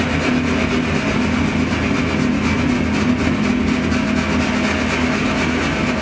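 Performance soundtrack: a loud, steady, dense droning noise with a few held low tones, unchanging throughout.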